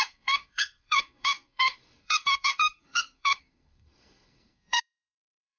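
Small puppy giving a rapid run of short, high-pitched yelps, about a dozen in three and a half seconds, then one more about five seconds in.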